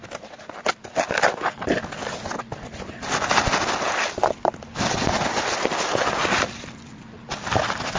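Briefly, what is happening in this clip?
Hands rummaging through a cardboard box of foam packing peanuts and tissue paper: crinkling and rustling in bursts with sharp crackles, broken by short pauses.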